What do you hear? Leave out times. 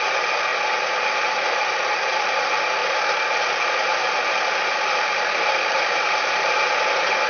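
Pillar drill running steadily, its bit boring into the wooden body of a bassoon.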